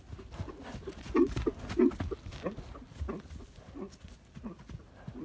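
A stallion cantering around a grass-and-dirt pen: irregular hoofbeats thudding on the soft ground, loudest about one and a half seconds in.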